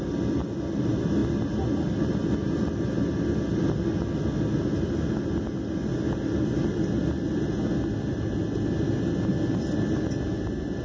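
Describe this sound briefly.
Boeing 737 jet engines at takeoff power, heard from inside the cabin as a steady, loud low rumble of engine and rushing air, with faint steady whine tones above it.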